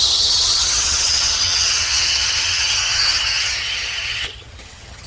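Aerosol smoke spray hissing in one steady burst of about four and a half seconds, then cutting off: smoke being released.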